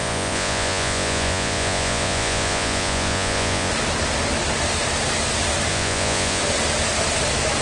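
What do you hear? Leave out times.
Scania R tractor unit's diesel engine idling steadily: a low even rumble under a constant hiss.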